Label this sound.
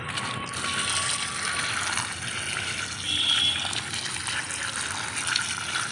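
pouring water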